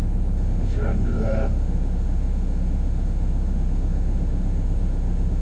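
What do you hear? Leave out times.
Excavator diesel engine running steadily, heard from inside the cab.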